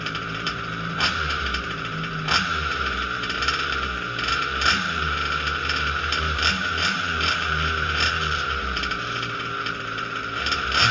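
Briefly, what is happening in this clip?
Modified 29cc two-stroke petrol engine of a Losi 5ive-T RC truck running on its first run.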